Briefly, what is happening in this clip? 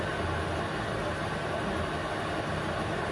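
CD-210V 8x16 mini metal lathe running steadily on its new servo motor drive, the spindle and chuck turning with a constant hum made of several steady tones.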